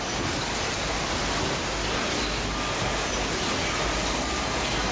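Steady, even machinery noise of a running packaging line: conveyors and a palletizer at work, with faint thin whines above the din.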